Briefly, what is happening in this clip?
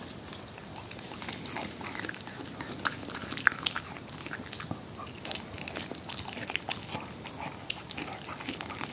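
Dog licking and chewing a raw veal heart: many short, irregular mouth clicks and smacks.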